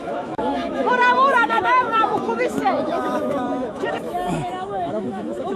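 People talking, several voices mixing in chatter, starting about half a second in.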